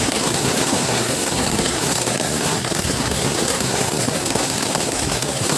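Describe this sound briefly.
Ground fountain firework (anar) burning: a loud, steady rushing hiss with dense fast crackle as it jets sparks upward.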